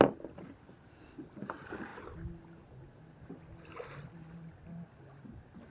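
Low hum of a boat engine at sea, coming and going, with a few short louder noises; the loudest comes right at the start.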